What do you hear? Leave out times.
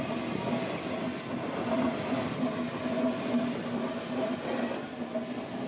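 Steam showman's road locomotive moving slowly along a gravel track, its engine working with a steady hiss of steam and a mechanical running noise, over a steady hum.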